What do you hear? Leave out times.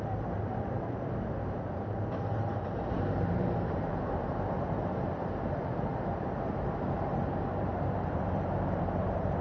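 A steady, low vehicle rumble with a faint steady whine above it.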